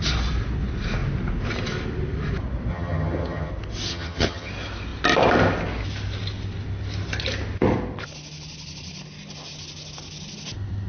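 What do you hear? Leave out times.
Hand-work on small metal and wooden dagger-handle parts.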